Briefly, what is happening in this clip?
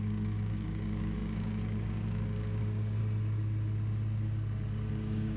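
Lawn mower engine running steadily while mulching leaves, a continuous hum that wavers slightly.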